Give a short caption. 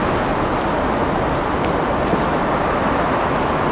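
Steady rushing noise of water and air around a boat under way.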